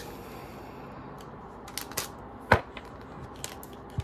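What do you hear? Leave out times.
A tarot deck being shuffled by hand: irregular snaps and short runs of cards flicking against each other, with pauses between.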